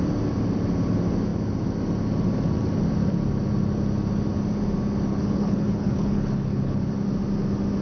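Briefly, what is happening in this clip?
Cockpit sound of a Piper Malibu's turbocharged six-cylinder engine and propeller, a steady drone through the flare, touchdown and landing rollout.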